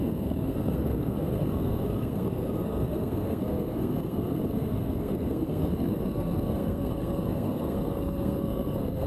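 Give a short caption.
Motorcycle engine running at road speed, its pitch drifting slowly up and down, under loud steady wind rush on the microphone.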